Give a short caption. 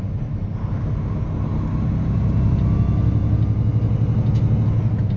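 Semi-truck's diesel engine running steadily at highway speed, heard from inside the cab, with tyre and road noise.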